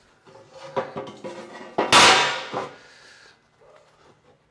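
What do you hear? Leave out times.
Heavy steel plate clanking as it is set and shifted on a square-tube steel frame.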